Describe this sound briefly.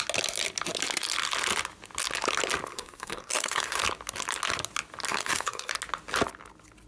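Pink slime being peeled out of the cells of a thin clear plastic tray: crinkling plastic and sticky tearing sounds.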